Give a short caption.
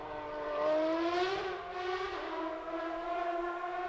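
Naturally aspirated Formula Renault 3.5 V6 race engine at high revs, its pitch climbing and dropping with gear changes and braking between corners.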